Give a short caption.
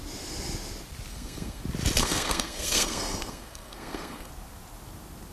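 Breath noises close to a clip-on microphone.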